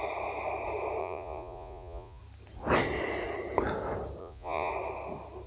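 A man sniffing a glass of beer held at his nose: three faint, drawn-out breaths through the nose, the middle one the loudest.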